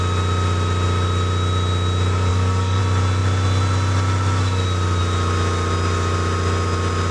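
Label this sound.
truck engine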